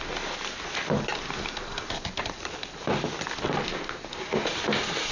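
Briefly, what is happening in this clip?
Handling noise from a small coated-canvas and leather crossbody bag being pressed shut and picked up, its contents shifting inside: irregular soft knocks, clicks and rustles.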